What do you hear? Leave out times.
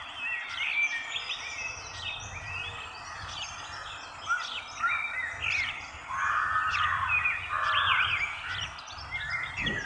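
Many birds chirping and calling, short overlapping calls throughout, some of them harsher caws.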